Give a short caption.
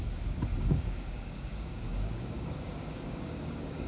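Low, steady rumble of a car heard from inside the cabin.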